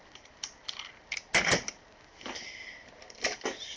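Hard plastic toy vehicle pieces from a Power Rangers S.P.D. Megazord set being handled on a wooden table: a few sharp clicks and knocks, the loudest about one and a half seconds in and two more near the end, over a steady hiss.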